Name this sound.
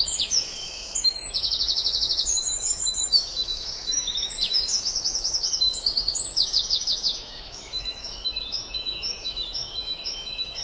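bird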